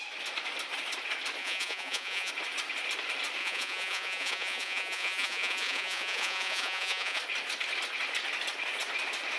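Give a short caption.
Steam locomotive 1369 running, heard from its footplate, with a steady noise of wheels on the track.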